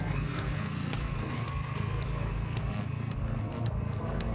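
Motorcycle-and-sidecar outfit's engine revving up as it pulls away, its pitch climbing sharply in the first half second, then running steadily at speed with a slowly falling whine.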